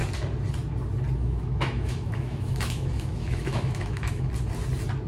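Steady low room hum with a few faint, brief rustles and soft clicks scattered through it.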